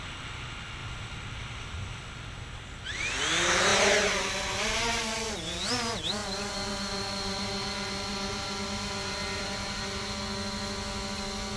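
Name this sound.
drone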